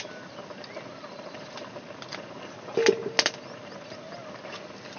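A pot boiling over a wood fire: a faint steady sound with a thin wavering whine running through it. A few sharp clicks and snaps break in, the loudest cluster about two and a half seconds in.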